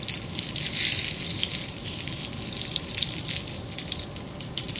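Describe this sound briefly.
Pear quarters sizzling as they are laid into hot coconut oil and butter in a stainless steel skillet.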